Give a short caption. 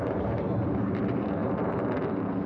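Loud, steady jet engine noise from Blue Angels F/A-18 Super Hornets flying over.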